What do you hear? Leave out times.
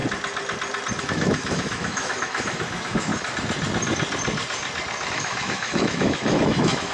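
An engine running nearby with a fast, even, rhythmic beat.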